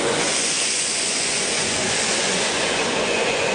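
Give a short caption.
Meitetsu 100 series electric train running through an underground station platform.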